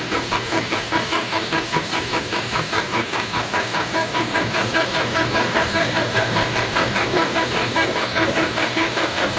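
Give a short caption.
Horizon AFC-566FG automated paper folder running in production.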